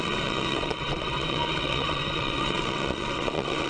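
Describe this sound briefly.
Dirt-track race car's engine heard from inside the cockpit, running low and steady.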